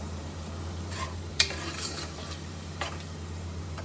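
A metal ladle stirring minced beef in a pressure cooker, scraping and knocking against the pot, with one sharp clink about one and a half seconds in, over a light sizzle of the meat frying in oil. A steady low hum runs underneath.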